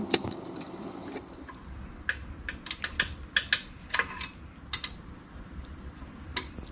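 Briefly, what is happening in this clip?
Metal-on-metal clicks and light taps of an Allen key turning and being reset in a bolt head on a steel bike-rack frame, scattered irregularly.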